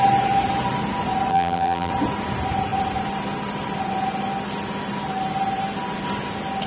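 Japanese ambulance's two-tone hi-lo siren, 'pee-po pee-po', alternating steadily between two pitches and getting gradually quieter as the ambulance drives away.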